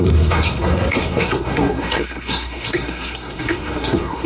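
Calf sucking milk from a hand-held feeding bottle: irregular wet slurping and smacking at the teat.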